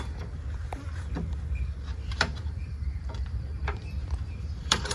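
A wrench knocking and clicking against the blade nuts and hub of a toka chaff cutter while a nut holding its blunted blades is worked loose. It gives a few sharp, irregular clicks over a low steady hum.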